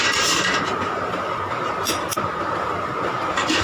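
Stainless-steel tumblers and spoons clinking against each other and the steel bowl as they are stirred and handled in water: a cluster of clinks at the start, two faint ticks around the middle, and more clinks near the end.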